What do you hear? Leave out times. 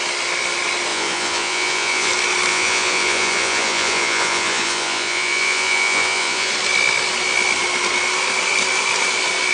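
Electric hand mixer running.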